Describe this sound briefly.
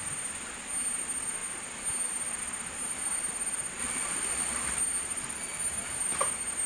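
Forest stream flowing under a steady high-pitched insect drone.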